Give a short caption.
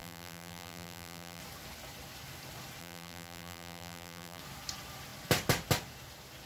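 A pot of bottle gourd (opo) and ground beef stew simmering on the stove, a steady hiss of bubbling.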